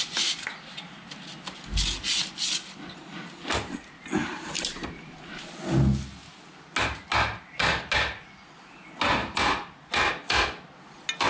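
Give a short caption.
Sharp metallic clicks and knocks from a socket ratchet and the bolts of a clutch pressure plate being fitted to the flywheel, many coming in quick runs of several clicks.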